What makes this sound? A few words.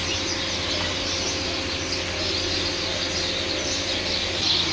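birds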